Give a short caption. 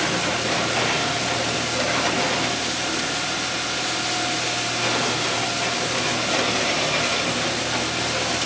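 Skid steer loader running with a closed sweeper attachment, its engine and hydraulics driving the brush over concrete: a steady loud hiss with a steady whine on top.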